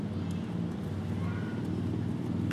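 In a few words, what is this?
wiffle ball bat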